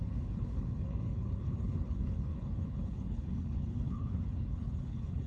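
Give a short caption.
Steady low rumble of engine and tyre noise inside a moving car.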